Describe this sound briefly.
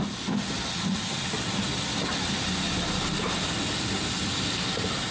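BR Standard Class 4 2-6-4 tank engine 80072 getting a passenger train away.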